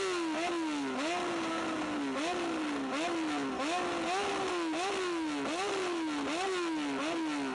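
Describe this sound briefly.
Yamaha R6 inline-four sport-bike engine through an aftermarket slip-on exhaust, revved on the stand.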